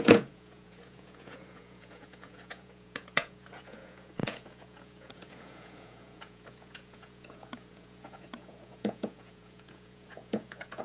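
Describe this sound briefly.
Irregular clicks, taps and knocks of a white plastic dipole centre plate and its wires being turned over and handled on a workbench mat.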